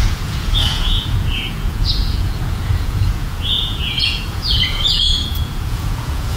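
Small birds chirping in short, scattered notes, most of them bunched together between about three and a half and five and a half seconds in, over a steady low rumble.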